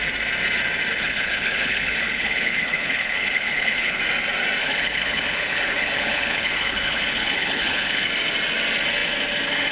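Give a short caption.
Steady whir of the small electric motors and gearing of a radio-controlled scale-model Cat 966 wheel loader as it drives back and forth.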